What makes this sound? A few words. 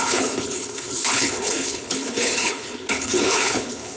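spoon in pot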